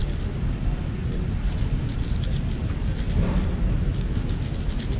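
Quick runs of plastic clicks from a MoYu AoShi WR M 6x6 speedcube being turned during a solve. They sound over a steady low rumble of a large hall, with a faint voice near the middle.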